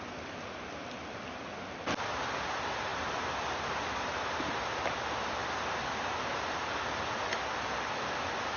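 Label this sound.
rain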